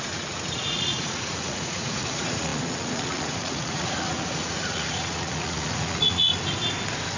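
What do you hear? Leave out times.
Busy roadside ambience: traffic running steadily past, background voices, and the sizzle of fish frying in oil in a wide shallow pan.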